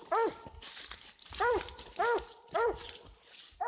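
Coon dog barking treed at a raccoon: five short barks at an uneven pace, each rising then falling in pitch.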